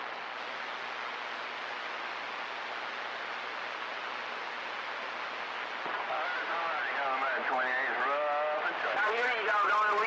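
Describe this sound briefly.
CB radio receiving skip on channel 28: several distant stations talk over one another, garbled, with steady heterodyne whistles where their carriers beat.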